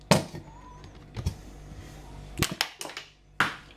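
Mayonnaise being squeezed from a plastic squeeze bottle: a few sharp clicks and splutters from the bottle and nozzle, spread through the moment. The loudest pops near the end, as the bottle's cap comes off.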